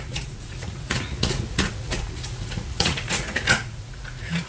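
A tarot deck being shuffled by hand: cards knocking and snapping together in a string of irregular sharp clicks.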